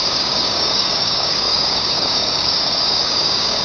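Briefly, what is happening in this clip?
A steady, high-pitched shrill of an insect chorus over a dense outdoor noise background.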